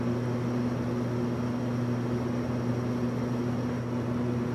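Steady low electrical hum over an even hiss, unchanging throughout: background noise with no other sound.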